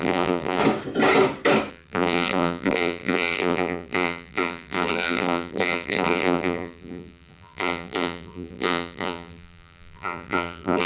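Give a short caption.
Metal spatula stirring and scraping in a wok, giving quick runs of clinks and scrapes against the pan with a few short pauses.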